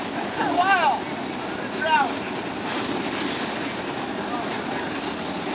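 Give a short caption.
Racetrack background.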